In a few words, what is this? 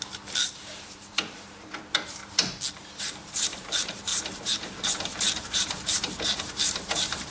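ratchet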